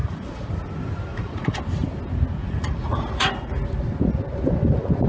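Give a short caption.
Hand tools clinking and clicking against metal while the nut and stud on a car's starter connection are worked on.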